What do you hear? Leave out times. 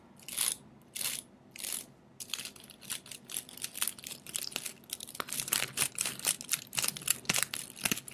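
Close-miked fingertips scratching and rubbing to imitate a scalp massage.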